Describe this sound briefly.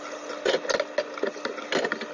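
Dishes being washed by hand in a kitchen sink: irregular clinks and knocks of dishes and utensils against each other and the sink, over running tap water.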